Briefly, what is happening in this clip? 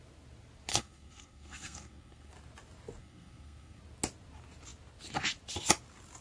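Pages of a glossy photobook being turned by hand.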